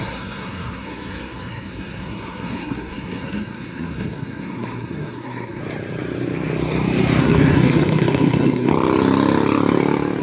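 Street traffic: motor vehicle engines running steadily, growing louder as a vehicle passes close about six and a half to nine and a half seconds in.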